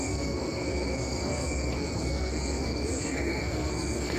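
Crickets trilling steadily in several overlapping high tones.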